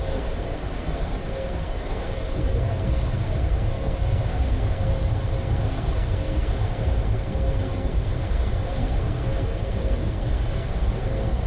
Sound effects > Other mechanisms, engines, machines
The recorder was left under the horn at the front of the ship. It was as LOUD as you'd expect it to be! The ship was in the North sea so there's not much reverb.